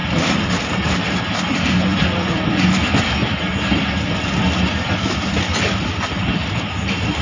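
Passenger train running, heard from inside a carriage at an open window: a steady rumble of wheels and coach with a constant low hum underneath.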